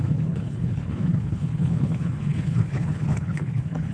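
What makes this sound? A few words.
car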